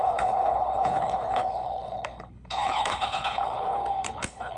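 Adventure Force battery-powered toy jeep running: a steady buzzing whirr with scattered plastic clicks. The whirr cuts out for a moment about halfway, then comes back with a sharp click.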